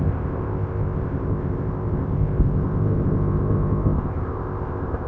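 Steady low road and engine drone inside a Subaru WRX's cabin at freeway speed, a little louder around the middle. The engine and exhaust note barely stands out from the rumble.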